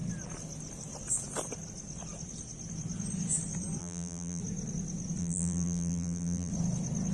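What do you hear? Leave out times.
Crickets trilling steadily.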